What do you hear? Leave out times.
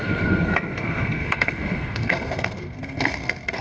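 Skateboards on a concrete skatepark.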